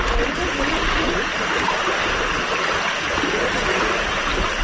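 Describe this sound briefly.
Steady, fairly faint rush of water, like small lake waves lapping at a shore.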